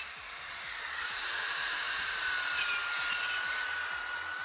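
Electric power tools with wire wheels spinning against rusty steel rear suspension arms and hubs, scouring off rust. A steady high whine with a rasping hiss grows louder about half a second in, then holds.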